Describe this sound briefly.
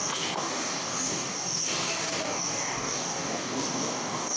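Outdoor insect ambience.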